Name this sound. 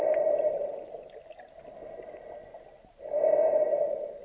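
underwater water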